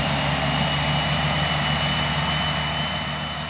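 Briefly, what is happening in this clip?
John Deere 6320 tractor's four-cylinder diesel engine running steadily under load while pulling a seed drill.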